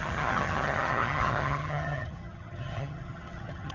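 Dodge Dakota pickup running hard with tyres scrubbing on the pavement after a burnout, a rough hiss over the engine's low rumble. The hiss stops about halfway through, leaving the engine rumble.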